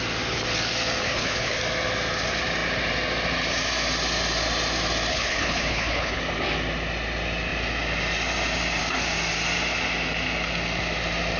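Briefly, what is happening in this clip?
Sumitomo hydraulic excavator running under load, its engine and hydraulics rising and falling in pitch as the arm works.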